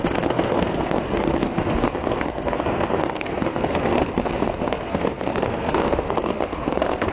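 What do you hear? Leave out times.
A dense fireworks barrage: rapid, overlapping bangs and crackles without a pause.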